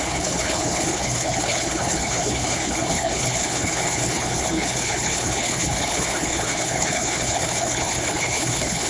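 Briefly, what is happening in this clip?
Wheat threshing machine running steadily under load as straw is fed in, a constant engine drone with the whir of the threshing drum.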